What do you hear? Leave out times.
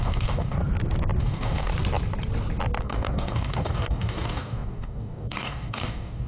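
Airsoft electric rifles firing full-auto: fast trains of sharp clicks. A long stretch of fire.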